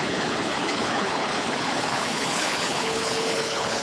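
Passenger train passing close along the platform: a steady rush and rumble of the carriages rolling by, with a faint steady whine joining about three seconds in.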